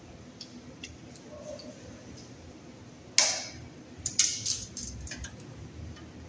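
Sharp clicks and ticks of blue-handled wire strippers and wire against a metal sub-panel box. The loudest is a single snap about three seconds in, followed a second later by a quick cluster of clicks.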